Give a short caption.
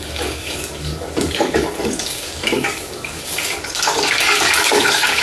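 Mikate dough balls deep-frying in hot oil in an electric deep fryer, the oil sizzling, with a slotted metal skimmer stirring and clicking against them and the basket.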